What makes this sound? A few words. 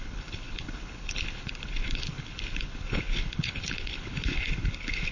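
twigs snapping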